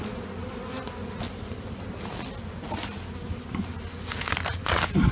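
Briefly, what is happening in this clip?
Honeybees of a freshly hived swarm buzzing steadily around the swarm box.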